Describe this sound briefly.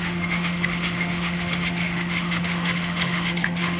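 A whisk stirring half-cooked béchamel in a plastic microwave bowl.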